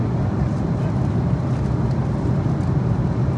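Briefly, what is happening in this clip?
Steady cabin noise of an Airbus A330-200 airliner in flight, heard inside the passenger cabin: an even, unbroken noise of engines and airflow, strongest in the low range.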